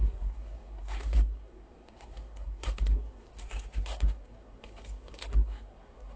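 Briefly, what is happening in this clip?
Crinkling, crackling and tearing of an MRE retort pouch as it is squeezed and peeled open by hand, with scattered sharp crackles and low handling thumps.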